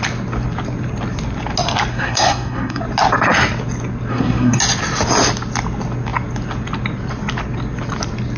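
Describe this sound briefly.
Close-up eating sounds.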